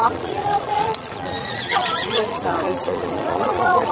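A Chincoteague pony whinnying: a short, high, wavering call about one and a half seconds in, over the talk of onlookers.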